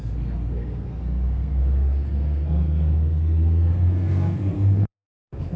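A motor vehicle's engine running close by in street traffic, a low steady rumble that grows louder about two seconds in, with passers-by talking faintly. All sound cuts out abruptly just after five seconds for about half a second, then street noise returns.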